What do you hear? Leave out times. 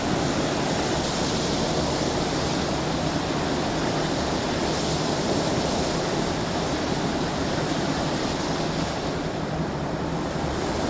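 WashTec SoftCare 2 Pro rollover car wash running: water jets spraying and rotating wash brushes sweeping over a car, a steady rushing hiss.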